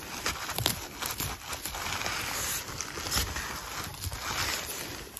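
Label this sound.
mushroom picking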